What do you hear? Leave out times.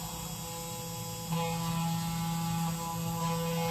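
Spindle motor of a 3018 desktop CNC router running steadily, its V-bit engraving lettering into a fibreglass FR4 circuit board.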